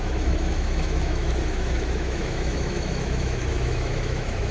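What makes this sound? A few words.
car engine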